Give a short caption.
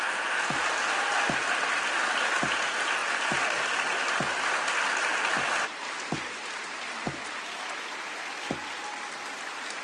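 A large crowd applauding steadily in a big hall: a long standing ovation.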